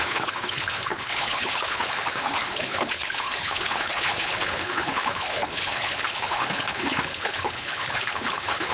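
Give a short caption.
Diced meat and vegetables sizzling steadily in a hot non-stick wok, stirred with a wooden spatula.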